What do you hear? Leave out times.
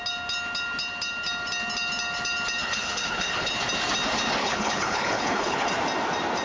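Level-crossing bell ringing steadily with a fast pulse as a train hauled by class 23 steam locomotives approaches.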